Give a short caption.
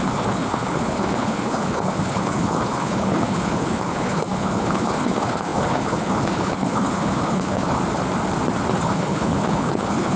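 Steady background hiss with a faint low hum, broken by scattered small clicks and taps.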